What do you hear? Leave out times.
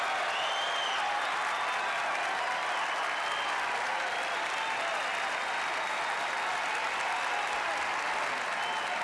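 Large hall audience applauding steadily.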